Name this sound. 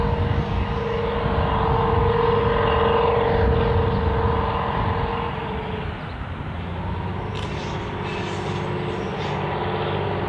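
rail motor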